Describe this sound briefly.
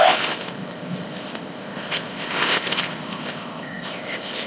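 Nylon fishing weigh sling being zipped shut and handled: several short zipping and fabric-rustling strokes.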